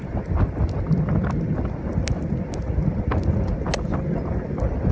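Gusty wind buffeting the microphone in an uneven low rumble, with scattered sharp ticks, the loudest about three and a half seconds in.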